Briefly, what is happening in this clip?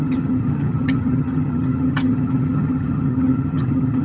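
Tarot cards being shuffled by hand, giving scattered soft clicks and card slaps, over a steady electrical hum.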